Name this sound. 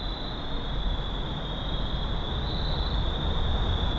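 bow shot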